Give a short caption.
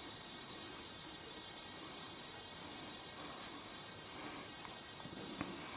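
Night insect chorus: a steady, unbroken high-pitched trill of crickets.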